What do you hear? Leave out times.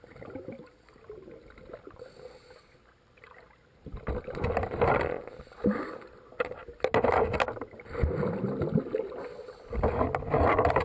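Muffled underwater sound in a swimming pool.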